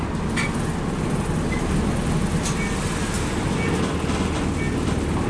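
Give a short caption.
Bus engine and road noise heard from inside the passenger cabin while the bus drives along, a steady low rumble with occasional light rattles from the interior.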